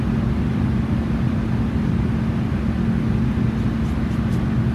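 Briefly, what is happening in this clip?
Electric fan running: a steady whir with a strong, even low hum.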